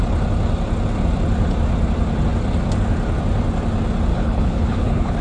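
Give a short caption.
Heavy diesel truck engine idling steadily, a low even drone.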